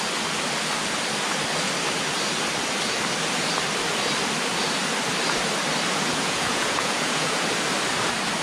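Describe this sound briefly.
Small mountain stream rushing over rocks.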